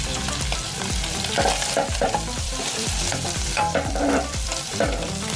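Chopped liver frying in oil in a non-stick pan, sizzling steadily, while a wooden spatula stirs it with irregular clicks and scrapes against the pan.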